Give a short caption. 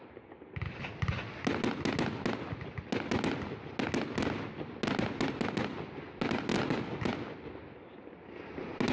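Aerial fireworks firing in rapid volleys of sharp bangs and crackles.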